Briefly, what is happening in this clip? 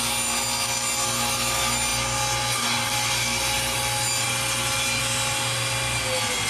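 Table saw running as a crosscut sled is pushed through.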